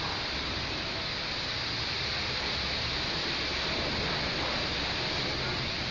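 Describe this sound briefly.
Steady din of sawmill line machinery running: a continuous high hiss over a low hum, with no breaks.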